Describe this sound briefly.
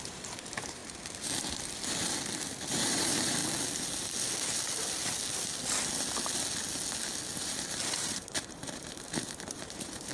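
Wood fire crackling.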